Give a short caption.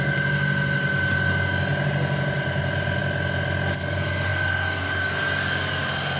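A machine running steadily.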